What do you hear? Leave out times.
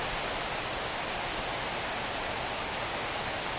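Steady rainfall, an even, unbroken hiss of rain.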